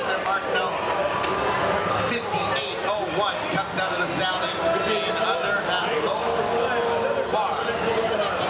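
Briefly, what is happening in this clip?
Arena crowd noise: many indistinct voices shouting and cheering together.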